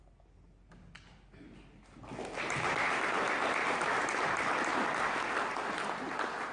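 Audience applauding: a few scattered claps at first, then full applause breaking out about two seconds in and starting to fade near the end.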